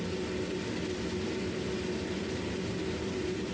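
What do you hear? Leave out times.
Steady roar of a commercial kitchen's gas wok range and extraction running.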